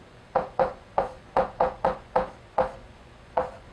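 Chalk tapping on a chalkboard while writing: about ten short, sharp taps at an uneven two to three a second.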